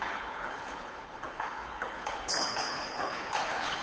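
Table tennis rally: the celluloid ball clicking off the paddles and the table in quick alternation, about two or three knocks a second. A brief high squeak lasts about a second, starting about two and a half seconds in.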